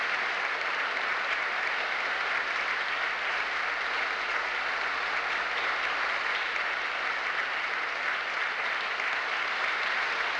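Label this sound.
applause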